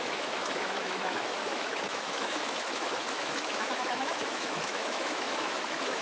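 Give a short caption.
Shallow, rocky river water rushing and burbling steadily over stones.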